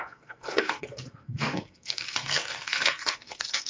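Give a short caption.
Hockey card pack wrapper being torn open and crinkled by hand, with the cards slid out of it.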